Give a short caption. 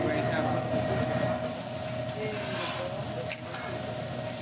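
Eggs sizzling on a hot teppanyaki griddle, a steady hiss.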